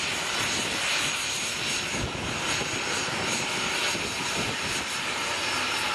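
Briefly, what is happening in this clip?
Engines of a small twin-engine business jet taxiing: a steady jet whine with hiss.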